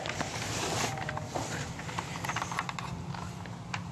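Slow footsteps on loose river-rock gravel: a scatter of separate crunches and sharp clicks, the loudest nearly three seconds in.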